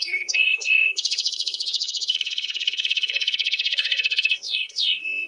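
German crested canary singing: a few short whistled notes, then a long rapid trill lasting about three seconds that steps down to a lower pitch partway through, ending in two quick falling whistles.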